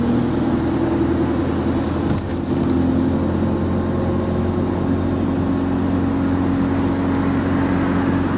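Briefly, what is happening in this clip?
Bus engine heard from inside the passenger saloon. It idles steadily.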